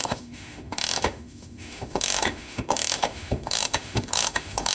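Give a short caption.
Ratchet wrench clicking as it unscrews the oil filter housing cap on a BMW N20 four-cylinder engine.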